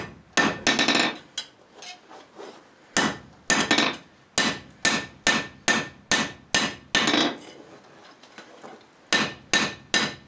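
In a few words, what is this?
hammer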